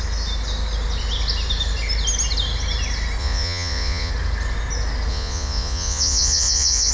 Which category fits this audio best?
Soundscapes > Nature